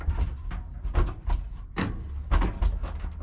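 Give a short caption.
A sheet-metal air-conditioner condensing unit being shoved and slid across a van's cargo floor: repeated irregular thumps and knocks with scraping between them.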